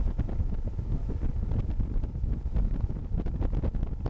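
Loud wind buffeting the microphone on a motorboat under way, a low rumbling rush over the boat's motor and water noise.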